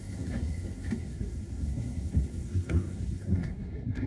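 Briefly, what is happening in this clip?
A tram rolling in on the loop's tracks.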